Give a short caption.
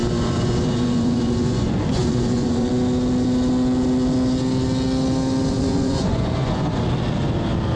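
Yamaha YZ250 two-stroke single-cylinder engine pulling hard under throttle.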